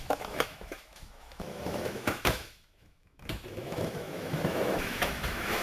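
Skateboard wheels rolling on plywood ramps, broken by several sharp clacks and knocks of the board hitting the wood, with a brief hush around the middle.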